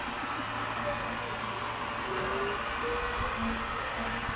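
Handheld electric drill fitted with a paddle mixer, running steadily while stirring thick homemade liquid dish soap in a plastic bucket.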